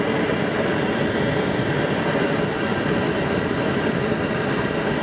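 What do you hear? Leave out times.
Homemade gas foundry burner running with a blue flame.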